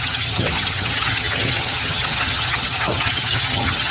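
Chopped onion, bottle gourd, carrot and drumstick sizzling steadily in hot mustard oil in a kadai while a silicone spatula stirs them around the pan.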